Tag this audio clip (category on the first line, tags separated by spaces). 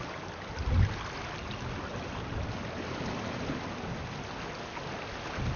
Soundscapes > Nature
waves britanny sea port ocean ushant